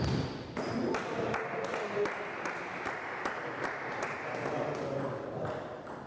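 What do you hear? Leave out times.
Table tennis ball clicking off bats and the table in quick rallies, the hits echoing in a large hall, with voices in the background.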